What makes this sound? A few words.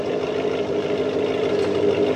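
car engine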